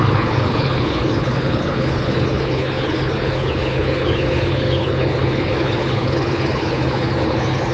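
Boeing 787-8 Dreamliner's jet engines at taxi idle: a steady hum with a few held tones. Birds chirp faintly above it.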